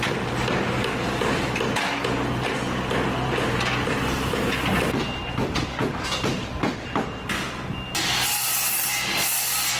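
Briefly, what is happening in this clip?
Construction-site work sounds.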